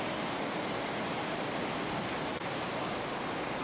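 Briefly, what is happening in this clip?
Steady factory-floor noise from running production machinery: an even, loud hiss with a few faint clicks.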